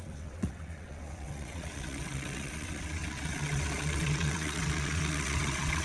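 Mercury MerCruiser 3.0 four-cylinder sterndrive engine idling steadily in neutral, growing louder from about halfway as it is heard from the open engine compartment. A single knock about a second in.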